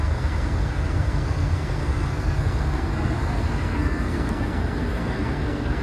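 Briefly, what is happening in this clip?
CAT 317 excavator's diesel engine running at a steady idle, a low hum heard from inside the cab.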